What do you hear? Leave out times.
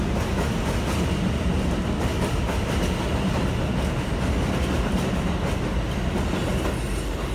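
R160 subway train pulling out of an elevated station and running past, its wheels clattering on the track over a dense rumble, with a steady high whine above.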